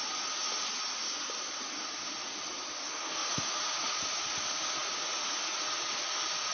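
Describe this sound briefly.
Steady rush of air over the whine of an electric motor, such as a household blower or vacuum appliance running continuously.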